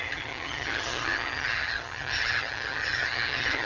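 A flock of black-headed gulls calling, many harsh overlapping calls at a distance.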